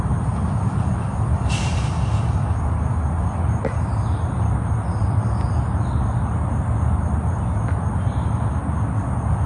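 Outdoor background: a thin, high, steady drone of insects over a steady low rumble on the microphone, with a brief hiss about two seconds in and a single sharp click about four seconds in.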